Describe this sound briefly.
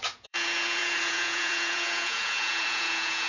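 A few knocks and clicks as an oak board is handled.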